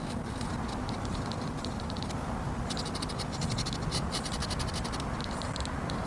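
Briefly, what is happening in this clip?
Pen nib scratching across paper in short bursts of quick strokes as lines and hatching are inked in.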